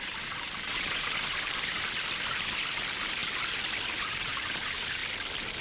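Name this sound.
shower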